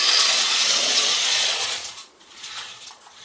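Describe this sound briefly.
Battery-powered toy RC mini truck's small electric motor and gears whirring as it drives and spins on a laminate floor.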